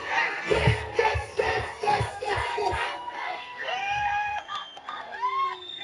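Concert crowd cheering and shouting, many voices at once at first, thinning to a few long held shouts.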